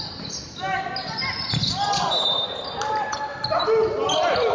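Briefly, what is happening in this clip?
A basketball being dribbled on a wooden hall floor, with players and spectators shouting.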